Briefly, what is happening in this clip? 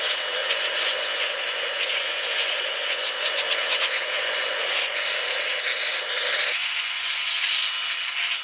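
Pressure washer jet blasting grime off the steel boom and frame of a Case backhoe: a steady hiss and spatter.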